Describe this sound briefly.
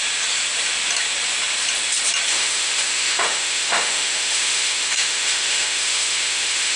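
Scattered small metallic clicks and light scrapes from hand tools threading a HeliCoil insert into an aluminum plate held in a vise, over a steady hiss.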